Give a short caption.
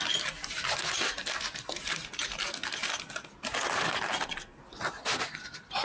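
Rummaging and handling of small hard parts: short clicks and metallic rattles in irregular bursts, with rustling in between.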